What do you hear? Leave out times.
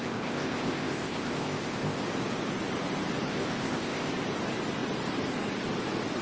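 Waterfall: water falling and rushing in a steady, even wash of noise that does not change.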